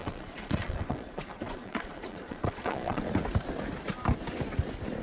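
Mule hooves striking rocky, leaf-covered ground at a walk: an uneven series of sharp clops.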